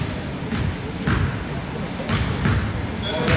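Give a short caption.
A basketball bouncing on a hardwood gym floor during play, with sneakers squeaking in short high squeals and players' voices calling out, all echoing in a large gym.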